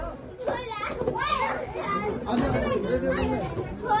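Overlapping chatter and calls of a group of young children mixed with adult voices, none clear enough to make out words.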